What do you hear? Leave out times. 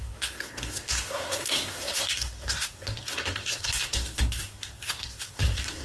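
Plastic cling film crinkling in faint, irregular crackles as hands press and flatten a ball of minced beef into a patty between two sheets of film.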